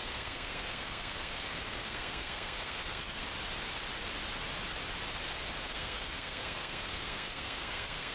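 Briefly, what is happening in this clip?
Steady white noise: an even, unchanging hiss.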